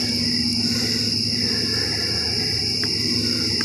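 Crickets chirring steadily in one continuous high tone, with a faint low steady hum that stops about two and a half seconds in.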